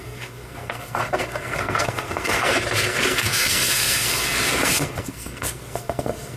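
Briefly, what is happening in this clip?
Handling a vinyl LP's gatefold cardboard jacket: light taps and rustles.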